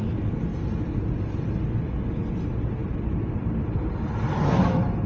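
Road and engine noise inside a moving car: a steady low rumble, with the brief whoosh of a vehicle passing about four and a half seconds in.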